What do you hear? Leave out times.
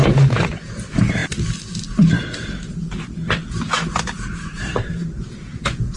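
Soft, scattered clicks and taps of someone eating by hand from a steel plate: roti being torn and dipped into saag, and chewing. A faint low hum runs underneath.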